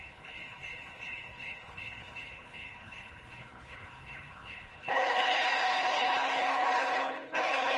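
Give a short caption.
Grade-crossing warning bell ringing steadily over the low rumble of an approaching train.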